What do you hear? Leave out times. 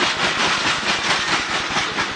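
Union Pacific freight train's boxcars rolling past: a steady noise of steel wheels on rail.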